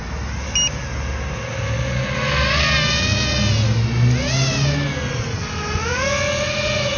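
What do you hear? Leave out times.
Small quadcopter's motors and propellers whining.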